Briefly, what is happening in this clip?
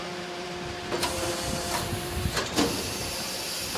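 Dual-compartment refuse collection truck running, its engine and hydraulics humming steadily. There are two louder, rougher stretches as the rear bin lifters work, and a few sharp metal clanks. The sound changes abruptly at several points.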